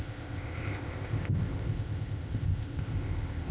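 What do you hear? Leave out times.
Macaw's beak working at watermelon: a few scattered soft clicks and knocks over a steady low rumble of wind on the microphone.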